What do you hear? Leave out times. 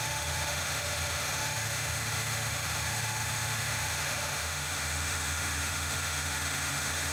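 Small battery-powered electric milk frother (GRICAFE frother with coffee grinder) running, its motor spinning the double-layer whisk in half and half with a steady whir.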